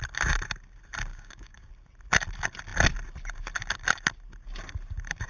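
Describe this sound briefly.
Close handling noise from fishing gear: irregular knocks, scrapes and light metal clinks as a wire leader and snap swivels are worked by hand, with clothing brushing against the camera.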